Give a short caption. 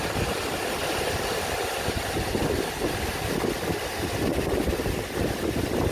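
Ocean surf breaking and washing around shoreline rocks: a continuous rushing noise with a heavy low rumble, swelling each time a wave comes in and foams over the rocks.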